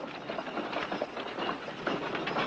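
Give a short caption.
Galloping horses' hoofbeats and a horse-drawn wagon rattling along at speed: a fast, dense clatter.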